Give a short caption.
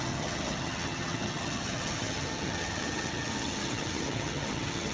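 Claas Lexion combine harvesters running under load while cutting and threshing rapeseed. Their engines and threshing machinery make a steady, loud drone with a low hum underneath.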